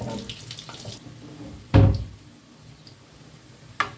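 Water pouring for about a second and a half, then a single dull thump about one and a half seconds in and two sharp clinks of crockery near the end.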